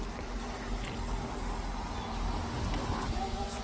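DJI Mini 3 Pro drone hovering overhead, its propellers giving a faint steady buzz, over a low rumble.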